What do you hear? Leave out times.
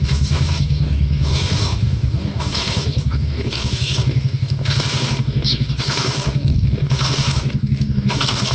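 Goat being hand-milked into a stainless steel pot.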